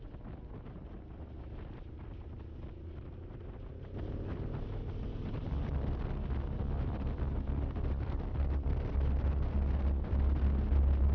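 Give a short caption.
Wind rushing over the camera microphone with a motorcycle engine running underneath, the sound of riding at road speed.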